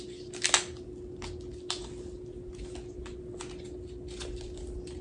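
Small clicks and ticks of a cosmetic pencil being handled and worked out of its plastic packaging, with two sharper clicks a little under a second in. A steady faint hum runs underneath.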